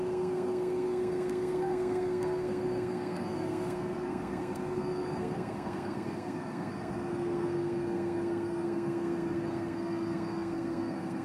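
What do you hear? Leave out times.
Airbus A310 airliner's jet engines and airflow heard inside the cabin over the wing while taxiing at low thrust: a steady rushing hum with a faint high whine. The main hum sags slightly in pitch, with no spool-up for take-off.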